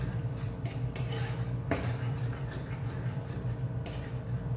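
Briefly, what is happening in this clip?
A spoon scraping and clinking against a frying pan as thick mushroom gravy is stirred.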